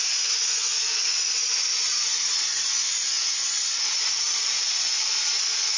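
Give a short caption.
Handheld angle grinder running continuously, its disc grinding against the top of a stainless steel railing post. The sound is steady throughout, with its pitch wavering a little.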